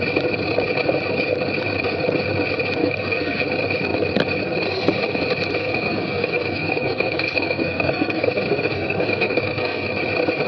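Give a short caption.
Steady rumble and rattle of a bicycle riding over muddy, bumpy grass, picked up by a bike-mounted camera.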